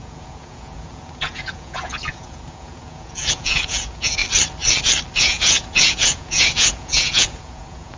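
Hands rubbing against stone at a pool's edge: a few faint strokes, then about a dozen louder short strokes, two or three a second, lasting about four seconds.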